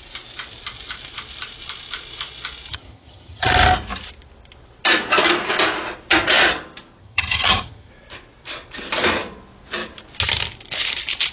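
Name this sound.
frying fish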